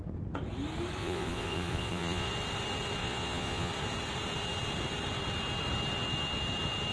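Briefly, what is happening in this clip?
A couple of sharp knocks as the paint-bucket dust separator is handled.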